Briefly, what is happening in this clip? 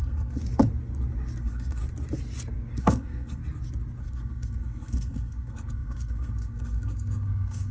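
Pen writing on paper: faint scratching strokes as letters are formed.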